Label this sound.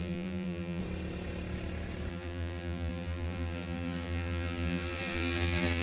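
motorcycle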